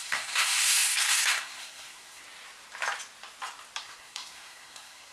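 Handling noise from gloved hands at a painting table: a burst of rustling in the first second and a half, then a few short light knocks and taps as tools and paint cups are moved.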